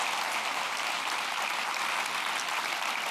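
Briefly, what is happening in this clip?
Audience applauding: many hands clapping together in a dense, steady run.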